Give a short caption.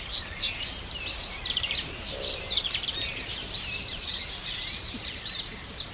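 Many birds chirping and calling at once, a dense overlapping chorus of quick, high chirps and short whistles with no break.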